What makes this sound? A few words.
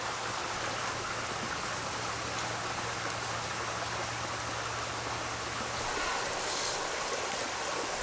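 stream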